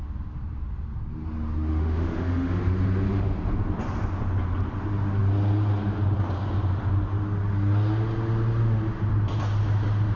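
Proton X50's turbocharged three-cylinder engine and exhaust under acceleration, the revs climbing several times through the gears, with a few sharp cracks about three and a half, four and a half and nine and a half seconds in. The cracks are the pops and bangs from an ECU remap. Heard from inside the cabin in a tunnel.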